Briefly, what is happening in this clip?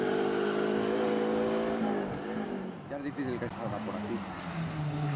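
A Mitsubishi Lancer Evolution rally car's turbocharged four-cylinder engine is driven hard, the revs climbing and dropping at each gear change as it comes past.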